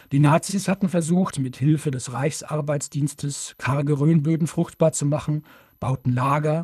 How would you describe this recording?
Produktion: Deutschlandradio Kultur/Norddeutscher Rundfunk 2009